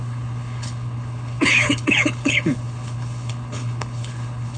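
A person coughing, three quick coughs in a row about one and a half seconds in, over a steady low hum.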